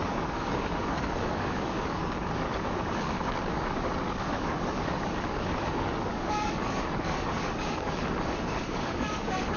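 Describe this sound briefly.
Steady vehicle and road noise from driving behind an intercity bus whose engine has been set to a racing tune, with wind on the microphone.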